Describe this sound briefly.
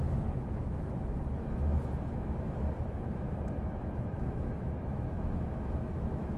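Rapid Marine Liner train running at speed, heard from inside a passenger car: a steady rumble of wheels and running gear on the rails.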